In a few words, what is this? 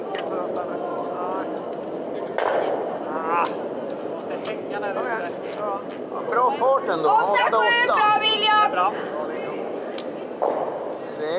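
curling stone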